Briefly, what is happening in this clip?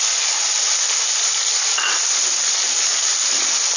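Onions and tomatoes sizzling in mustard oil in a non-stick frying pan: a steady frying hiss.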